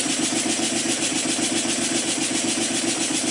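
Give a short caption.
Small model steam engine (horizontal mill engine, circa 1896) running steadily on compressed air: a fast, even chuff of exhaust beats with a constant hiss. Its too-thin crank pin is working loose in the crank webs.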